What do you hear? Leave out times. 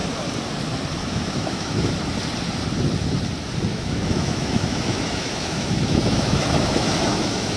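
Surf breaking and washing onto a shallow beach, with wind buffeting the microphone.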